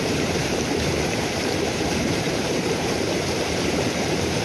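Shallow stream water rushing over a small rocky drop, a steady wash of water noise.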